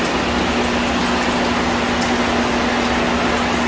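Steady room background: a constant low hum with an even hiss from running equipment.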